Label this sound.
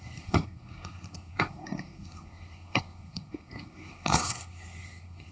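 impact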